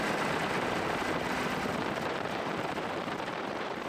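Steady rushing noise of a helicopter in flight, with no clear rhythm, slowly fading toward the end.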